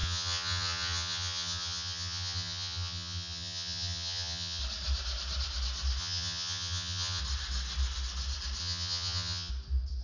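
Sandpaper rubbed by hand over the wooden stem of a skin-on-frame canoe: a steady scratching of quick, even strokes that stops shortly before the end. A low rumble runs underneath.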